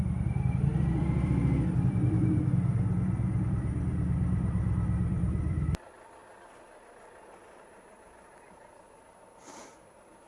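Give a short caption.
Motorcycle engine running under way with wind and road noise, picked up by a microphone inside the rider's helmet.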